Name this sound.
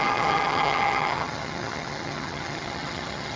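winch motor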